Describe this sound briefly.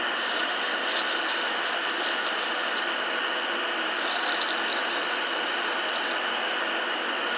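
A half-horsepower two-pole single-phase induction motor runs steadily, spinning an engine valve in a drill chuck.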